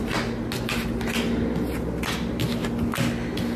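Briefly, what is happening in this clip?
A deck of reading cards being handled.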